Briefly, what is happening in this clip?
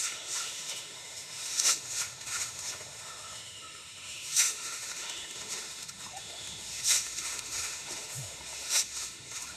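Shallow pond water trickling and splashing as a cast net is worked by hand and drawn up out of it, with several short sharp splashes and knocks.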